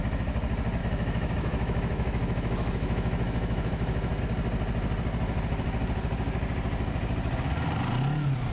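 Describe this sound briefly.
A 2009 Kawasaki Ninja 250's carbureted 249 cc parallel-twin engine idling steadily.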